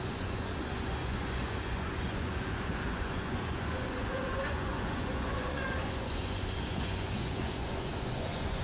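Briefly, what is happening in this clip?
Tram car rolling slowly along the track: a steady hum with running rumble.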